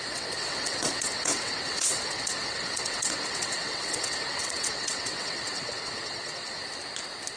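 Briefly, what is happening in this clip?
Insects chirping steadily in the night, with scattered sharp pops and crackles from a wood campfire.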